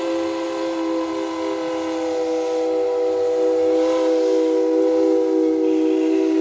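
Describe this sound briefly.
Steam locomotive's chime whistle sounding one long chord of several tones, with steam hiss above it.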